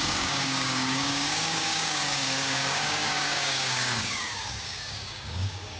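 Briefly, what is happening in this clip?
Turbocharged light super stock pulling tractor running loud at full power through a pull.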